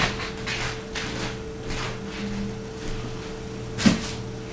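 A person moving about off camera: faint light knocks and shuffles about every half second, with one sharper knock about four seconds in, which fits a basket of cleaning bottles being set down. A steady low hum runs underneath.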